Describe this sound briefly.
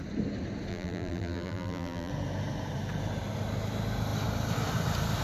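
A truck approaching on the road.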